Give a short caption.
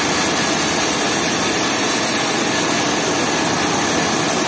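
Large vertical band sawmill running steadily as its blade cuts a wide slab lengthwise from a trembesi (rain tree) log. The noise is loud and unbroken, with a few steady tones over a dense hiss.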